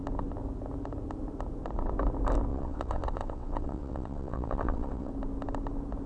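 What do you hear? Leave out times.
Car pulling away from a stop and driving along a town road, heard from inside: steady engine and tyre rumble whose pitch rises as it gets under way, with frequent small clicks and knocks.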